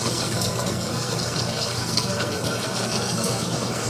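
Water circulating in a saltwater reef aquarium: a steady trickling and splashing of water over a low, steady hum from the tank's pump.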